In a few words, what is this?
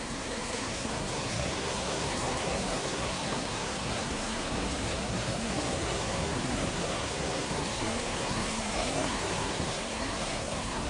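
ocean waves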